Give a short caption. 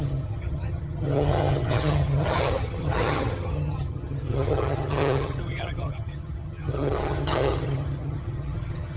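A sports car's engine running with a low, steady rumble.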